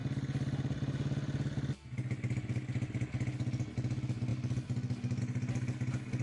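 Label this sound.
motorcycle engine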